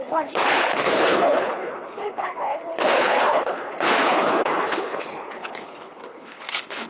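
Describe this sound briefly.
Blank-fire gunshots from WW2-era rifles and a machine gun in a mock battle.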